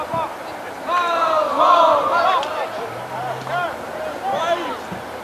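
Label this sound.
shouting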